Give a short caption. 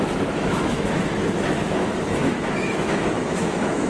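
R68A subway train running out of the station, a loud steady rumble of steel wheels on rail with scattered clicks as the wheels cross rail joints.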